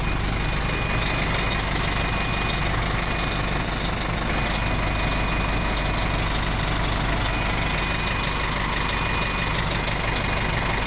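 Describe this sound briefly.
Detroit Diesel Series 50 four-cylinder diesel engine of a 2000 E-ONE fire truck idling steadily, heard close up, with a thin high whine at times.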